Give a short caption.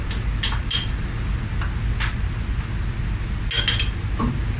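Steel spanners clinking against the valve clearance adjusting bolt and locknut on a Lada's 1.6-litre engine as the valve clearance is set. A handful of short metallic clinks with a brief ring.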